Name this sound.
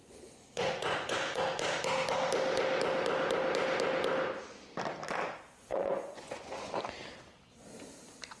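hammer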